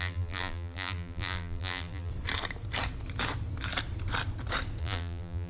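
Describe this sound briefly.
A seasoning shaker shaken in quick, even strokes in two long bouts.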